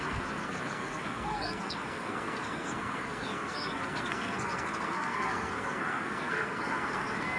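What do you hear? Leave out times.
Birds chirping over a faint, quiet open-air background: many short, high chirps and a few small whistled calls.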